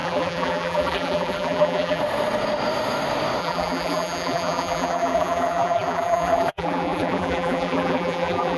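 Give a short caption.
Athens Metro electric trains: one moving off along the platform, its motors giving a rising whine.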